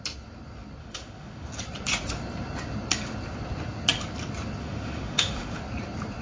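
A person chewing a mouthful of salad close to the microphone: faint, with scattered crisp mouth clicks and crunches about a second apart.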